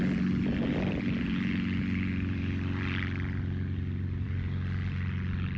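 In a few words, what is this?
light aircraft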